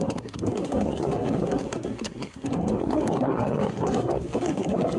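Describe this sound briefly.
Mountain bike rolling down a rocky trail: tyres crunching over loose stones and the bike rattling continuously.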